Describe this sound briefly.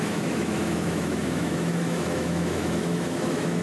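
American Champion Decathlon's four-cylinder engine and propeller running steadily, heard from inside the cockpit.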